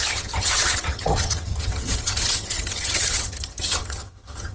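Foil trading-card pack being torn open and crinkled by hand, an irregular crackling that dies down near the end.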